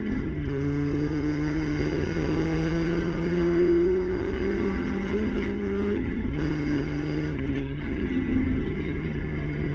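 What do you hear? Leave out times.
Renault Clio Sport rally car's four-cylinder engine, heard from inside the cabin at full stage pace. The revs climb and drop sharply over and over with quick gear changes.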